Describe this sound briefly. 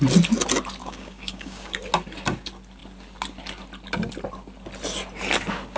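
People eating noodles at close range: chewing, slurping and sipping, with scattered light clicks of forks and spoons against bowls.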